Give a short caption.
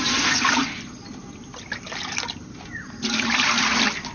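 Water poured from a plastic mug into a large aluminium cooking pot that already holds water, splashing in three pours with small trickles and drips between them.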